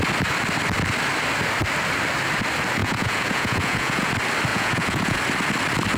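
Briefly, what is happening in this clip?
Waterfall pouring right beside the microphone, with spray spattering onto it: a loud, steady rush full of fine spatters.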